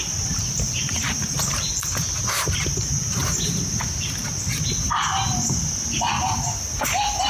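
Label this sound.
puppy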